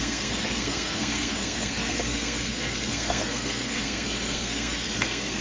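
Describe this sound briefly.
Chunks of beef brisket sizzling as they brown in hot oil in a frying pan: a steady frying hiss with a few scattered clicks.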